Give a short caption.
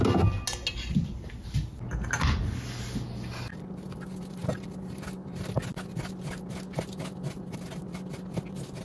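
Chef's knife cutting raw pork on a wooden cutting board: many faint, irregular taps and short scrapes of the blade against the board.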